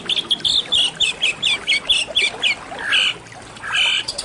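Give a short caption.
Small songbirds singing fast, high-pitched trills and chattering phrases.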